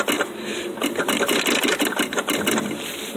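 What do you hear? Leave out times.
Quick, irregular metallic clicking and rattling from hand work on a truck's clutch master cylinder as it is worked to get it loose.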